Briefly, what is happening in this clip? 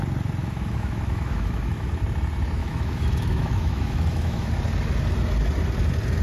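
Steady road-traffic noise from a busy road, a continuous low rumble.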